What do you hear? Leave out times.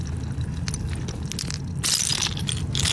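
A few small clicks of stones and shell pieces being handled.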